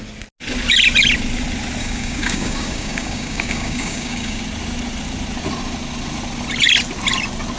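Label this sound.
budgerigar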